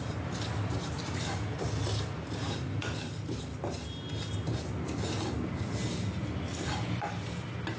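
A wooden spatula stirring and scraping dry whole spice seeds (fennel, cumin, fenugreek and mustard) around a non-stick pan as they are dry-roasted on a low flame: a continuous rustling scrape with scattered light clicks, over a steady low hum.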